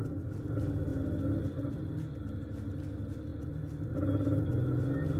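Off-road vehicle engine running at low revs, then getting louder with the revs climbing from about four seconds in.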